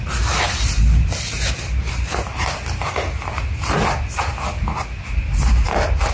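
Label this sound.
fabric rustling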